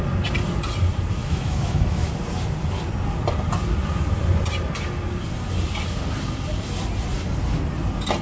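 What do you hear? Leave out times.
Busy street-market ambience: a steady low rumble of traffic with scattered knocks and clicks and faint voices.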